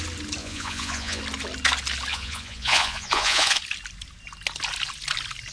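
Water splashing and dripping as a wet fishing net is hauled and handled in shallow stream water, in several separate splashes with a longer one about three seconds in, over a steady low rumble.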